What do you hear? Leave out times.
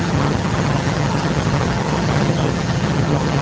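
Coach engine and road noise heard steadily from inside the cab.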